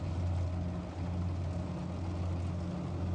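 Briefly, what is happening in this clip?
Kubota RT120 single-cylinder diesel engine of a converted tracked harvester running steadily under load as the machine crawls through a rice paddy.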